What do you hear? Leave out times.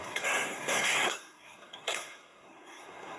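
Light metallic clicks and clinks as a brake caliper is handled and seated over the rotor onto its mounting bracket.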